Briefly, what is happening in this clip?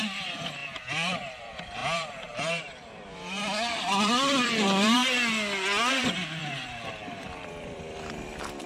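Two-stroke petrol engine of a 1/5-scale Losi MTXL radio-controlled monster truck, revving up and down over and over as it is driven hard across rough dirt.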